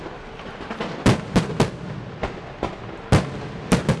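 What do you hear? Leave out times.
Aerial firework shells bursting: a dozen or so sharp bangs at uneven intervals, some in quick pairs, over a steady hiss from the display between the reports.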